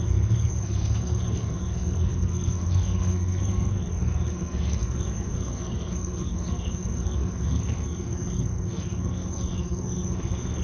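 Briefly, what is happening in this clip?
Insects droning steadily at a high pitch.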